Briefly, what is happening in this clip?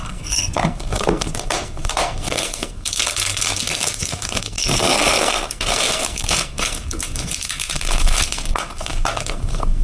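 Dry hamster food being scooped and handled: pellets rattling and clicking against a plastic box and a glass jug, snack pieces picked up with tongs, and a plastic food bag crinkling. Many small clicks and crackles in quick succession.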